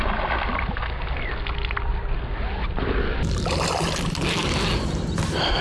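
A frog bait drawn across shallow marsh water on a fishing line: soft sloshing and rippling at the surface, with small clicks and a brief louder burst about five and a half seconds in.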